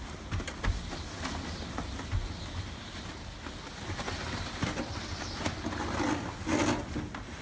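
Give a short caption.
Blizzard wind gusting through an open sliding door, mixed with rustling of an inflatable costume's nylon fabric and scattered knocks.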